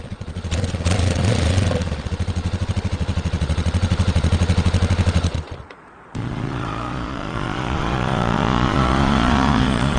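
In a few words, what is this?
motorcycle engine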